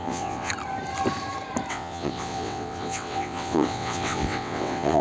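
Mouth sounds of someone eating rice by hand, picked up close on a clip-on mic: chewing and lip smacks with small clicks, two sharper clicks near the end, over a faint steady hum.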